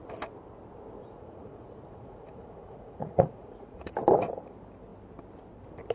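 Handling noise from a hand-held camera being carried: a few scattered knocks and rustles over a faint background, the loudest cluster about four seconds in.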